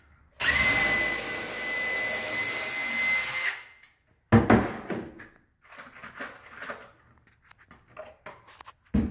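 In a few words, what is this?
cordless drill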